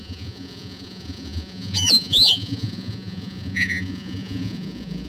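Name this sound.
magpie-robin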